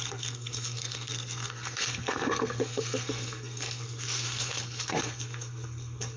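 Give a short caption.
Clear plastic zip-top bags of jewelry crinkling and rustling as they are handled.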